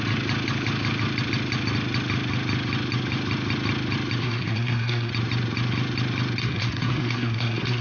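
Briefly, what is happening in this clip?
1957 Peugeot Movesa 125's single-cylinder engine idling with an even beat.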